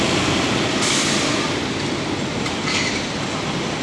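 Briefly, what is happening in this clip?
Automatic bag opening and emptying machine running: a steady mechanical drone and hum, with several short sharp sounds as its gripper lifts a sack from the pallet.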